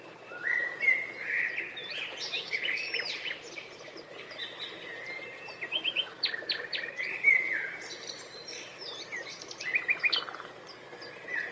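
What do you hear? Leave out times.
Birds singing.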